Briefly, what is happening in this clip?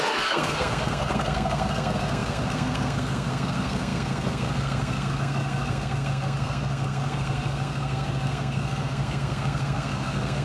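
2000 Harley-Davidson Heritage Springer's Twin Cam 88B V-twin starting up and settling into a steady idle through its fishtail pipes.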